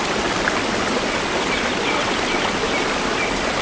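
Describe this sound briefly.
Steady, even hiss of background noise, like running water, with a few faint short high chirps now and then.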